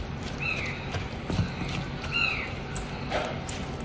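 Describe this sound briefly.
A metal spoon clinks and scrapes against a stainless steel bowl while tossing shredded mango salad; the sharp clinks are the loudest sounds.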